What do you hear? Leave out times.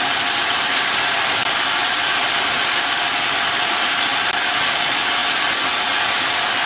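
Homemade electric coconut grater running steadily, its motor spinning the grating blade while a coconut half is pressed against it: a steady motor hum and whine with the hiss of coconut meat being scraped.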